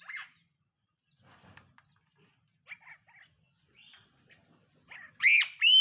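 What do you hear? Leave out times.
Sulawesi piping crow calling in short, high notes that sweep up and down.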